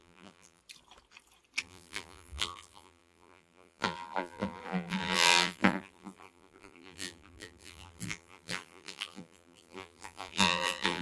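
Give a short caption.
Chewing and crunching while eating breaded pork cutlet with curry rice.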